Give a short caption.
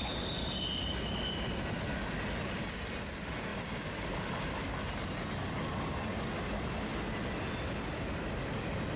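Mixed freight train cars rolling past.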